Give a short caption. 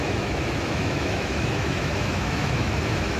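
Steady, even machine noise of industrial air-conditioning equipment running, with a low hum underneath.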